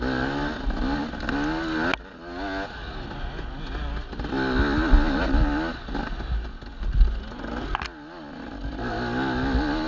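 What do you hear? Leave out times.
Dirt bike engine revving hard, its pitch climbing and falling again and again as the rider accelerates, shifts and backs off the throttle on a dirt trail, heard from on the bike.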